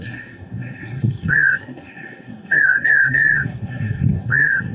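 Short clear whistled notes, each rising then falling: one, then a quick run of three, then one more. They sit over a faint, evenly repeating chirring and an uneven low rumble.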